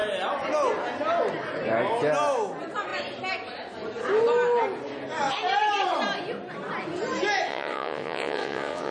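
Several people talking over each other, men's and women's voices chattering at once.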